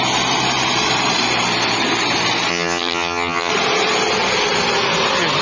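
Mahindra 275 DI tractor's three-cylinder diesel engine running hard under load, hauling a heavily loaded sugarcane trolley up a steep climb. Loud and steady, easing off slightly near the end as it moves away.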